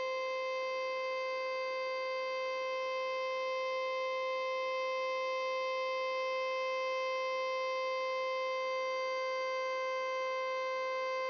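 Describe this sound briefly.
American Signal Corporation Tempest T-121 outdoor warning siren sounding its steady alert signal for a monthly test: one loud tone held at a constant pitch, with no rise or fall.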